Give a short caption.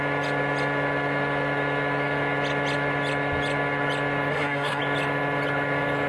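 A steady hum made of a stack of even tones.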